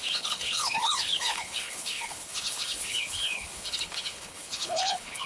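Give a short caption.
Young puppies, about four and a half weeks old, yelping while they play-fight: several runs of short, high yelps that fall in pitch.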